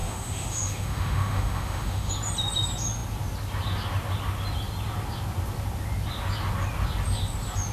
Soundscapes > Nature
24h ambiance pt-10 - 2025 04 16 18H00 - 20H37 Gergueil Greenhouse
MS, afternoon, weather, Mid-side, April, country-side, Cote-dor, windless, France, 2025, Rural, plastic, over-night, 21410, late, green-house, Night, raining, Zoom-H2N, Gergueil, rain-shower, H2N, rain, Bourgogne-Franche-Comte, field-recording